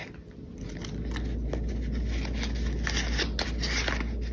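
Paper banknotes and a clear plastic zip pocket of a cash-envelope binder rustling and crinkling as bills are tucked in and pulled out, with scattered small clicks.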